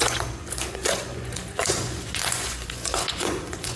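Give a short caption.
Hands squeezing, stretching and pressing a thick slime mixed with clay and foam beads.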